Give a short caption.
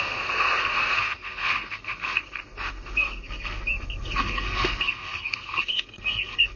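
Great tit nestlings begging in the nest: a rapid chorus of short, high cheeping calls, mixed with frequent knocks and rustles.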